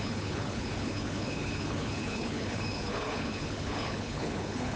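Hot air rework station's gun blowing steadily over a QFN chip to reflow the solder paste under it: a constant airy rush with a low hum and a faint high whine. A brief louder rush comes about three seconds in.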